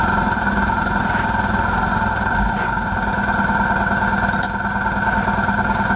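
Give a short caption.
Motorcycle engine running steadily at a low idle close by.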